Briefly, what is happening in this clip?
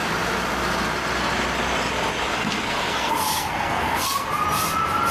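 City traffic noise.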